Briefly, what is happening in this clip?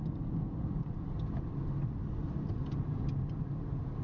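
Steady low road and engine noise heard inside the cabin of a car driving along at cruising speed.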